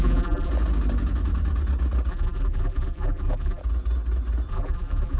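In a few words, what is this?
truck engine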